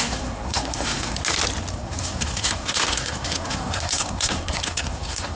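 Small dry twigs and dead sticks snapping as they are broken up for fire kindling: a dozen or so sharp, irregular cracks.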